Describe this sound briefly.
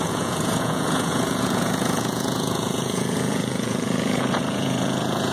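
A convoy of motorcycles and a trike riding at road speed, their engines running steadily with slow rises and falls in pitch, mixed with road and wind noise on the microphone.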